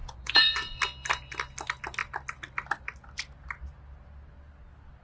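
A small bell rung after the name of a deceased member: a quick, irregular run of sharp strikes with a brief ringing tone, dying away over about four seconds.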